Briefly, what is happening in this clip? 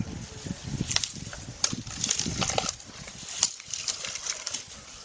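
An elephant's trunk rustling and snapping a bundle of cut grass stalks.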